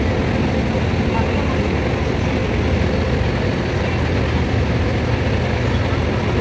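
Diesel engine of a Yutong coach running as the bus rolls slowly forward, a steady low rumble with no sharp events.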